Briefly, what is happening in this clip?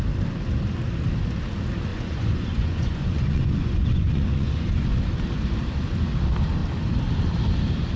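Thunder over steady rain.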